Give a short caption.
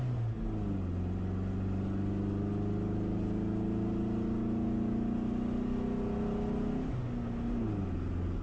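Air-cooled VW SP2 flat-four engine with dual 40 carburettors and a stainless exhaust, heard from inside the cabin while driving. The revs fall early on.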